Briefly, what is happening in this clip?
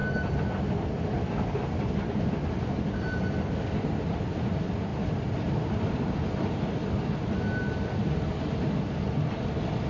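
Steady low rumble of an underground metro station, with several short high beeps at irregular intervals.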